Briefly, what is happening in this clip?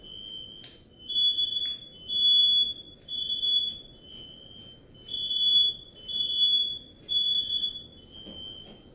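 Smoke alarm going off in its fire pattern: three loud, high beeps, a short gap filled by a slightly lower tone.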